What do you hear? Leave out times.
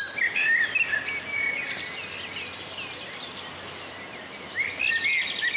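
Songbirds singing.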